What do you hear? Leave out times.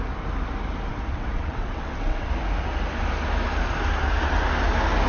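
Street traffic.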